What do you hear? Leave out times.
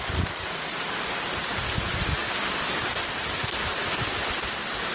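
Steady rain falling, a constant hiss with many sharp drop ticks striking a nearby surface.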